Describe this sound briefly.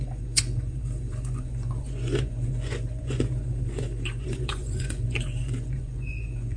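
Close-up crunching and chewing of soft, powdery freezer frost: irregular crisp crunches.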